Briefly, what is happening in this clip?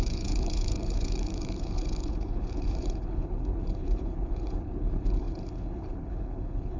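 Steady road and engine rumble inside a car driving along a motorway.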